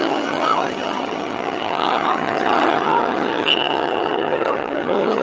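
A small helicopter flying overhead, its rotor and engine running as a steady sound, with people's voices talking over it throughout.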